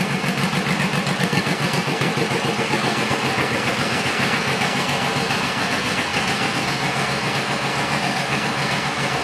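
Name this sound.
motorcycle engine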